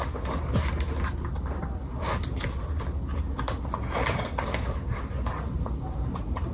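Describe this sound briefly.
Laces of Burberry Arthur sneakers being pulled tight and tied by hand: faint rustling and scraping of the laces through the eyelets, with scattered small clicks.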